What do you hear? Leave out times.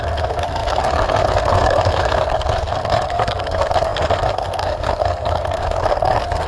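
Trek Top Fuel 9.8 full-suspension mountain bike descending a loose gravel track: tyres crunching over stones and the frame and drivetrain rattling, with wind rumbling on the microphone and a steady buzz under the noise.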